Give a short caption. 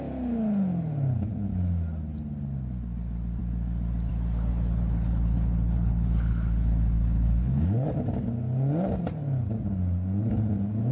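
Maserati GranTurismo's 4.7-litre V8 revved while standing still, heard from its rear tailpipes.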